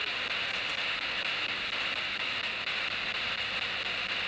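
Spirit box scanning through radio stations: a loud, steady hiss of static with no intelligible voice coming through.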